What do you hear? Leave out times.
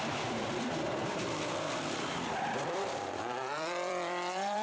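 Rally cars at full speed on a tarmac stage, the first a Škoda Fabia S2000: engines rev high and drop with each gear change and each lift for the corners, over the noise of the tyres on a dusty, gravel-strewn surface.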